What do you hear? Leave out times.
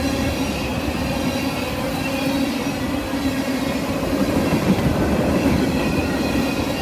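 Freight cars of a fast-moving Norfolk Southern train rolling past: a steady, loud rumble and clatter of steel wheels on rail, with a faint high wheel squeal running through it.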